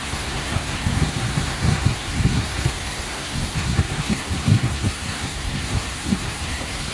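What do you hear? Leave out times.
Waterfall pouring down a sheer rock cliff and splashing into a pool, giving a steady hiss of falling water, with irregular low thumps from heavy drops striking close by.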